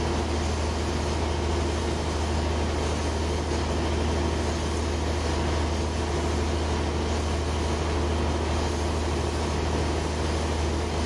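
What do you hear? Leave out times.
Log band-saw mill machinery running steadily with a loud, constant low hum.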